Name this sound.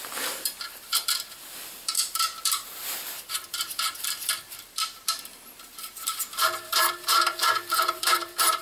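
ratchet wrench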